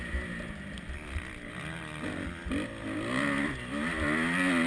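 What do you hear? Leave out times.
Motocross bike engine heard from on board, revving up and dropping back again and again as the rider accelerates, shifts and brakes through the corners, with short low thumps on the microphone.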